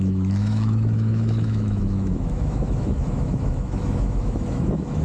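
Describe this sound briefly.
A 4x4's engine revving hard under load in soft sand.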